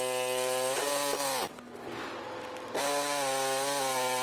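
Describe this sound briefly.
Handheld air saw running steadily as its blade cuts through soft snowmobile body-panel plastic, with a hiss of exhaust air. Its pitch dips briefly each time the blade bites.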